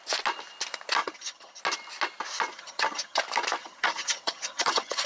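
A basketball being dribbled on concrete: a quick, uneven run of bounces, about two to three a second, as the player works the ball through practice moves.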